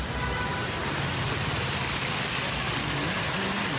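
Steady outdoor street noise from road traffic, an even hiss that grows slightly louder about halfway through.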